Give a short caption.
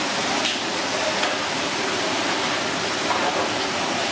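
Steady hiss-like noise with indistinct chatter of several voices underneath, and a faint steady hum.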